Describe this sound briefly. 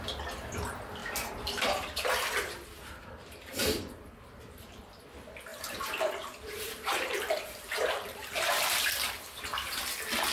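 Water splashing and sloshing in irregular bursts as a person wades and works with his hands in knee-deep cave water.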